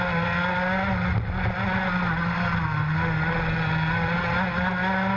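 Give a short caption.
Rotax Max 125cc two-stroke kart engine running at racing speed.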